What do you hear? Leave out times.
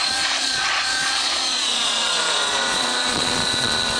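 Two-stroke nitro glow engine and rotor of a Curtis Rave 90 radio-controlled helicopter running at high revs during aerobatics.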